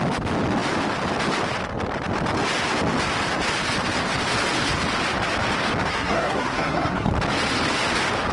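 Strong wind buffeting the microphone on the open bow deck of a small car ferry under way, over the wash of choppy sea.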